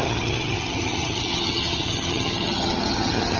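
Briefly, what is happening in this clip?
Caterpillar 320D hydraulic excavator's diesel engine running steadily while it digs, with a few sharp knocks from the working machine.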